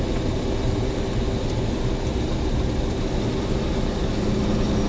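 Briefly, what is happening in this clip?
Semi truck cruising on a snow-covered highway, heard inside the cab: a steady low drone of the engine and tyres.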